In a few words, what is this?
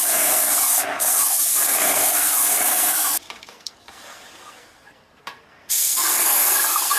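paint sprayer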